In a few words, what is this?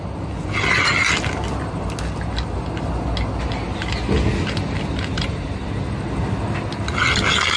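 car jack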